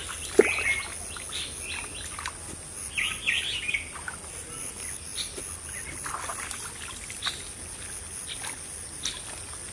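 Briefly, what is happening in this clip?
Birds chirping over a steady high-pitched insect drone, with occasional wet squelches and slaps of mud being scooped out by hand.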